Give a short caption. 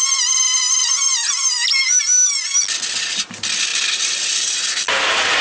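Small grinder fitted with a 36-grit Roloc disc, whining at high speed as it grinds the cut edge of a fiberglass fender flare, its pitch sagging under load.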